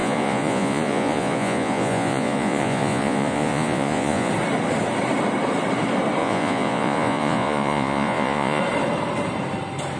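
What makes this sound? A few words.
freight train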